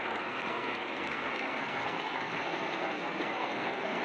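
Jet noise from several Aermacchi MB-339 jet trainers in flight, their Rolls-Royce Viper turbojets making a steady, loud rush.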